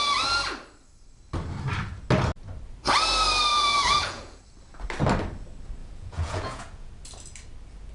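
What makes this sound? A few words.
drill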